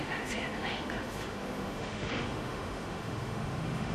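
A woman speaking softly, close to a whisper, for about the first second, then a single light knock about halfway through; otherwise quiet room tone.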